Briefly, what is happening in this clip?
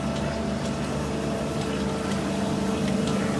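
Wagner FSG 1224 ADIV surface grinder running: the grinding wheel spins over the work while coolant pours and splashes, giving a steady motor and pump hum under a constant wash of hiss.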